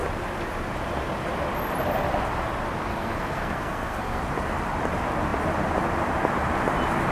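Steady city street traffic noise: cars running past on the road.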